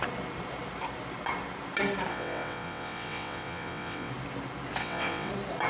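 Metal spoon clinking and scraping against a stainless-steel bowl while mixing rice, with a few sharp clinks, the loudest two about a second and a half and one and a half seconds in, and another near the end.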